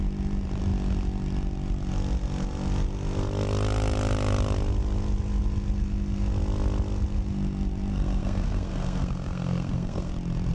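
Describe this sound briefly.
Husqvarna Vitpilen 701's single-cylinder engine through a Shark SRC 4 slip-on exhaust while riding.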